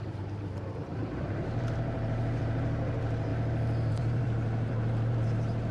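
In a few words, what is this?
boat motor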